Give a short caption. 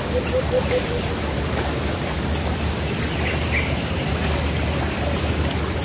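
Bird calling.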